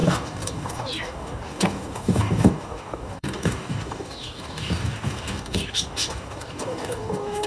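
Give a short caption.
Rustling and scratching in dry hay as a young rabbit moves about a wooden hutch, with scattered sharp clicks and knocks.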